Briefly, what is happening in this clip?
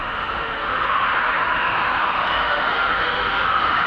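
Lockheed Martin F-22 Raptor on landing approach.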